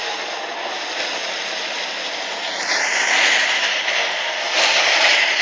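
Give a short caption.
Train running through a rail tunnel: a steady rush of wheel and air noise, echoing off the tunnel walls.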